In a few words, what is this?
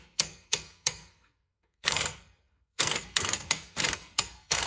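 ball joint press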